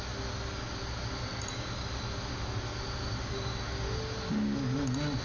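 Computer mouse clicking: two short double-clicks about three and a half seconds apart, over a steady low background hum. Near the end a man's voice hums briefly, the loudest sound.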